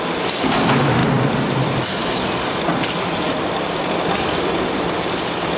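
Drop-type case packing machine for 5-litre oil jugs running on its conveyor line: a steady mechanical din, with a few sharp clacks and short hisses of air from its pneumatics.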